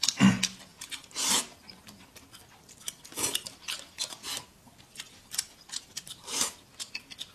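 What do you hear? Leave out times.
Noodles being eaten fast from a porcelain bowl with chopsticks: chopsticks clicking against the bowl, with slurping and chewing. An irregular string of short clicks and brief noisy slurps.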